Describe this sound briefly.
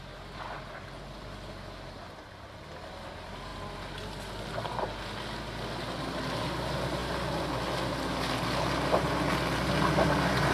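A UAZ Patriot's engine running at a steady pitch. After a sudden drop in level, the UAZ approaches on a muddy forest track, its engine and tyres growing steadily louder, with a few short clicks along the way.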